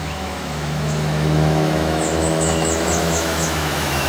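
Engines of passing road traffic, a steady engine note that swells about a second in as vehicles come near, with a fully faired touring motorcycle approaching near the end. A bird gives a run of about seven quick high chirps in the middle.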